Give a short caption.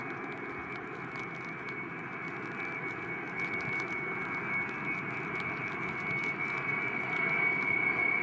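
Ilyushin Il-76TD four-engined freighter landing, its Soloviev D-30KP turbofans whining over a steady rush of engine noise. The whine climbs briefly, holds.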